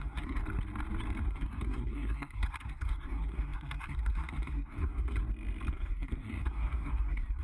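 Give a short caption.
Mountain bike ridden fast over a dirt woodland trail, heard through a camera mounted on its handlebars: steady wind buffeting and low rumble on the microphone, with many small rattles and knocks as the bike runs over the ground.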